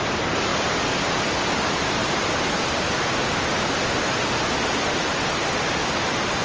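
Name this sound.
race cars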